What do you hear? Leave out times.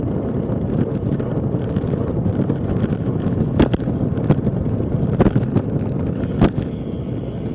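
Steady wind rushing over a bike-mounted action camera's microphone, with road and tyre noise from a road bike ridden at speed.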